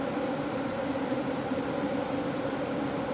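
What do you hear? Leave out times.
Steady hum and rushing rumble inside a moving passenger train car, unchanging throughout.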